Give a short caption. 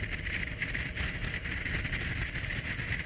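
Jet boat running at speed on a river.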